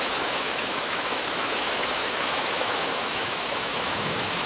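Rain pouring down steadily in a thunderstorm: an even, unbroken hiss.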